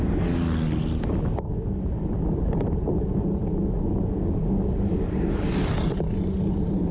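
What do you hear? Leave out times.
Steady wind and road rumble picked up by an action camera on a road bike climbing at a slow pace, with a few brief swells of hiss.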